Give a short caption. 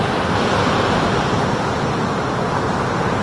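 Atlantic surf breaking and washing up the beach.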